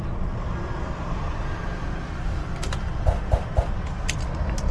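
MAN TGX truck's diesel engine running steadily low inside the cab, with three quick sharp clicks about three seconds in.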